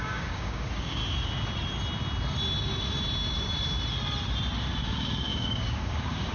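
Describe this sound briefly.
Busy city road traffic: a steady rumble of passing cars and motorbikes, with vehicle horns honking on and off.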